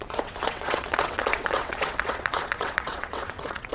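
Audience applauding: dense clapping that starts suddenly and stops near the end.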